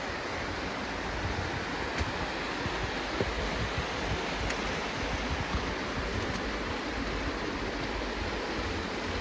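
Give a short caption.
Mountain creek rushing over rocks in small cascades.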